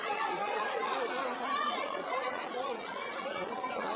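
A crowd of people talking over one another, many voices overlapping at once in a jostling crowd.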